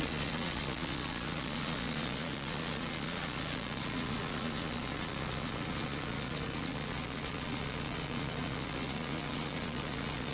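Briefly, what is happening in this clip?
Wood-Mizer LT15 bandsaw mill's engine, just started, idling steadily.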